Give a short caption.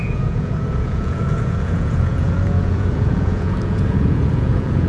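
Engines of WW2-era military vehicles running steadily as the convoy drives by.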